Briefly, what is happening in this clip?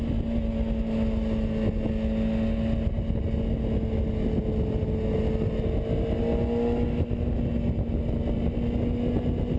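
Sport motorcycle's engine running steadily at cruising speed over a rush of wind noise.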